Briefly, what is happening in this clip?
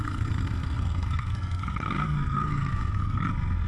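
Motorcycle engine running at low road speed, heard from a camera mounted on the bike, with wind rumble on the microphone.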